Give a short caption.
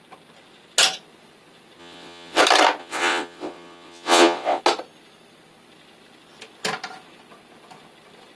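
Pliers and a bare copper ground wire clinking and scraping against a steel electrical sub-panel box as the wire is bent and pushed into place.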